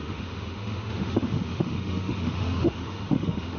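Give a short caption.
Can-Am Outlander ATV engine running at low speed, a steady low rumble.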